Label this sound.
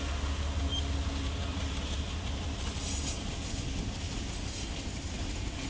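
diesel locomotive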